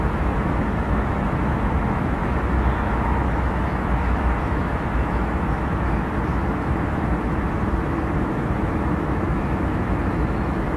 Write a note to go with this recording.
Several trains passing, slight editing: shortened, [Hi-MD-recorder Sony MZ-NH900, Beyerdynamic MCE 82]